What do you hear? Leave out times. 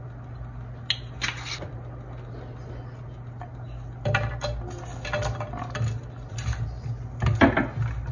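Tongs scraping sliced garlic off a wooden cutting board into a nonstick frying pan.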